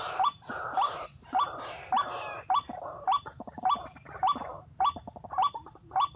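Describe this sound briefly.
Recorded watercock call played on a loop from a small speaker as a trap lure.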